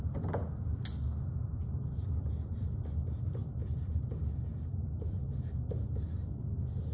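Dry-erase marker writing on a whiteboard: a run of short, faint strokes and ticks as a word is written, with a couple of sharper clicks about half a second in, over a steady low room hum.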